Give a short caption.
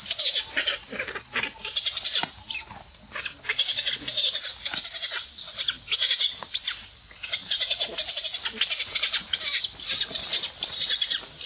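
A steady, loud, high buzzing chorus of insects, with frequent light crackles of dry leaves and twigs as a baby macaque moves about on the leaf litter.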